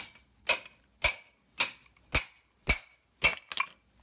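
Hammer striking a 29 mm socket set against the inner wheel bearing inside a Geo Metro rear brake drum, driving the bearing out: sharp metallic blows about two a second, each with a short ring. Around three and a half seconds in the steady rhythm breaks into a brief clatter, followed by one more blow.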